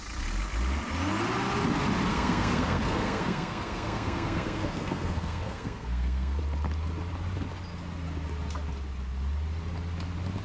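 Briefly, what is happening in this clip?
Off-road 4x4's engine revving up and down under load, the revs rising and falling repeatedly as it works to climb a steep rocky, rutted step.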